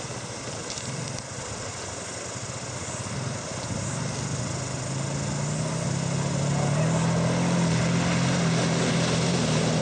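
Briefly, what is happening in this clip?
Quad bike (ATV) engines running as the bikes ride toward the camera, growing louder as they approach.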